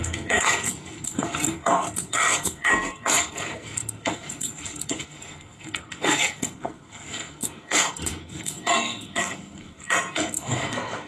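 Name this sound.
spoon and bowl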